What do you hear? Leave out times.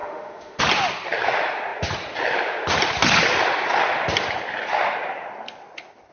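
Shotguns firing at clay targets from several stands: dozens of shots in quick succession, some in pairs close together, each trailing off in a long echo.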